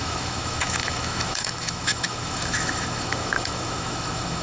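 A few sharp, separate clicks and taps of a metal screwdriver tip prying at the plastic spring housing and black end piece of a spring airsoft pistol, the loudest about one and a half seconds in, over a faint steady low hum.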